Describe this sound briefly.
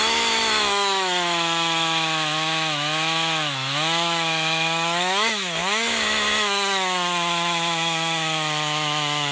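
Two-stroke chainsaw with a freshly hand-sharpened chain cutting through a hard, long-seasoned oak log at high revs. The engine note dips and recovers several times as the chain bites.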